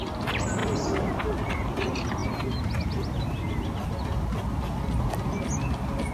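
Birds chirping in short scattered calls, with a quick run of clipped notes about two seconds in, over a steady low rumble.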